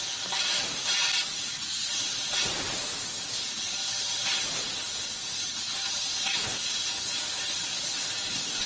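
Fiber laser tube cutter working on stainless steel pipe: a steady hiss of assist gas from the cutting head, swelling briefly every couple of seconds.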